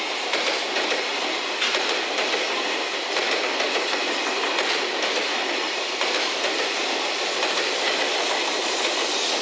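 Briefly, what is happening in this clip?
A JR Freight container train's wagons roll past at speed, with wheels clattering steadily over the rail joints.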